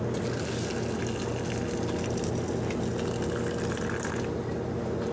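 Hot water running steadily from the tap of a stainless-steel electric water boiler into an instant noodle cup, over a steady low hum.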